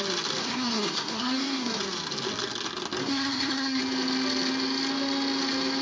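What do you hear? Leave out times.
Countertop blender blending a drink with crushed ice.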